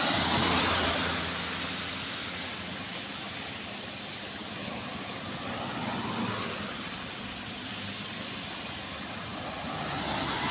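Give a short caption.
Road vehicles passing one after another, each pass a swell of engine and tyre noise that rises and fades; four passes.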